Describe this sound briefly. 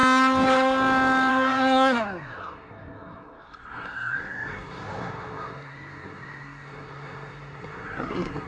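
Motor and propeller of a model flying wing, heard through its onboard camera.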